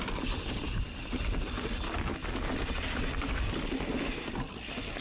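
Mountain bike riding over a rough dirt and rock trail: tyre noise with frequent rattles and knocks from the bike, and wind buffeting the microphone.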